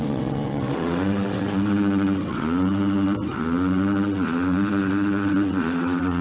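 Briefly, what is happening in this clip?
Motorcycle engine revving hard, its pitch swooping up and down.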